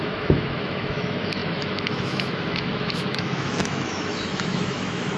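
Steady background hiss and hum, with one sharp knock a little under half a second in and a few faint ticks later, from a handheld camera being moved and then steadied.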